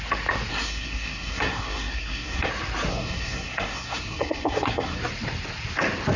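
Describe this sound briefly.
White-crested black Polish chickens pecking at food on hard dirt ground, with a scatter of sharp pecking taps and a few short, soft clucks.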